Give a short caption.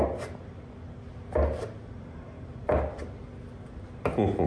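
Kitchen knife cutting rolled egg pasta dough into strips, knocking on the counter beneath.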